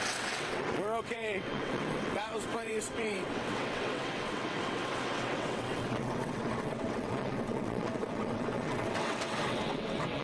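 Roller coaster train running along its track during a test run, a loud steady rumble and rattle of wheels on track. Two short shouts cut through it about a second and two and a half seconds in.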